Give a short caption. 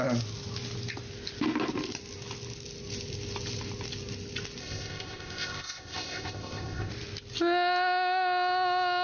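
A person's voice making drawn-out 'ah ah' sounds.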